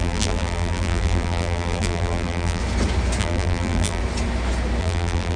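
Warship's engines and machinery running heard on board, a steady low hum with a constant noise beneath. A few faint clicks come through.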